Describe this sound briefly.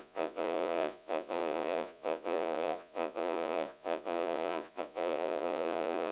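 Cricut Expression die-cutting machine cutting a shape out of cardstock at maximum speed and pressure. Its motors run in short spurts with brief pauses between moves.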